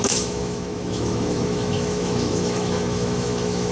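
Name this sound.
smartphone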